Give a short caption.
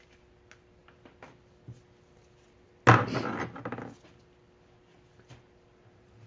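Paper masking pieces being peeled off a spray-painted board and crumpled, in several rustling, crinkling spells.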